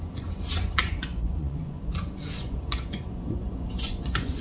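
Tarot cards being dealt one by one from the hand onto a table: a string of faint, quick flicks and taps, about a dozen, as each card snaps off the deck and lands on the pile.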